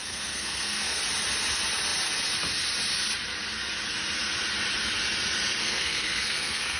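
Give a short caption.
Steam locomotive pulling away: a loud hiss of steam from the cylinders.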